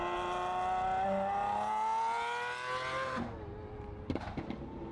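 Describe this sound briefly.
Lamborghini Aventador SVJ V12 with a Gintani F1 exhaust, accelerating hard. Its pitch climbs in long pulls and drops suddenly at each upshift, with sharp cracks at the shifts.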